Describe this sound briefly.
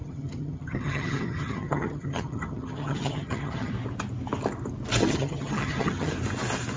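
A person biting into and chewing a fried chicken sandwich: faint soft crunches and mouth sounds.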